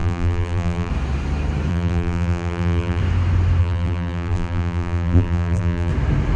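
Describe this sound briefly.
Road and engine noise inside a moving taxi's cabin in city traffic.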